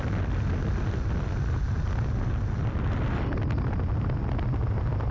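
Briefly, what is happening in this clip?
Wind buffeting the camera microphone during a tandem parachute descent under an open canopy: a loud, steady, deep rumble of wind noise that does not let up.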